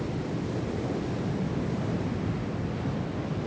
Oceano, estuario do Douro, Porto, Portugal Mapa Sonoro do Rio Douro Atlantic Ocean, Douros estuary, Portugal Douro River Sound Map